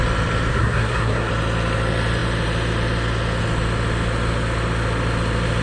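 Diesel engine of a JCB 3DX backhoe loader running at a steady idle, a constant low hum with no revving.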